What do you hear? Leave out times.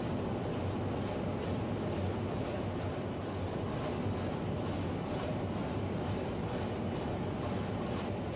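Main engine of a large container ship, a low-speed two-stroke marine diesel, running at full sea speed, heard from its platforms in the engine room. It makes a loud, steady machinery din with a low hum and a fast, even clatter throughout.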